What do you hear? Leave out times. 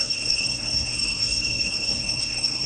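Steady, high-pitched drone of an insect chorus, a two-toned whine that holds unchanged throughout.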